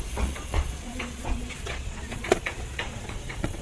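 Metal ladle stirring vegetables in a metal saucepan, scraping and clicking against the pot, over a steady hiss from the cooking. One sharp knock stands out about two and a half seconds in.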